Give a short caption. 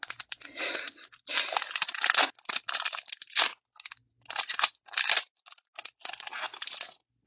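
Foil wrapper of a trading-card booster pack crinkling and tearing as it is opened by hand, in several bursts of rustling.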